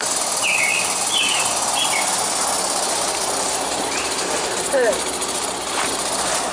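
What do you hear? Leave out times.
Outdoor ambience.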